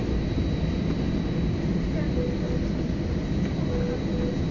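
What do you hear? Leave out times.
A jet airliner's turbofan engines at taxi power, heard from inside the cabin over the wing: a steady low rumble with a faint high whine, and no change in power.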